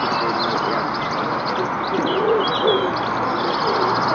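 A pigeon cooing in soft repeated arched coos, mostly in the second half, with small birds chirping high above it over a steady outdoor hiss.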